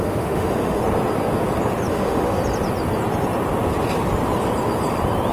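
Steady outdoor rumble of distant vehicles, with small birds chirping faintly over it.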